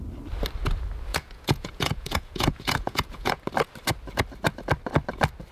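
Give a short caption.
Hand-tool work on wood.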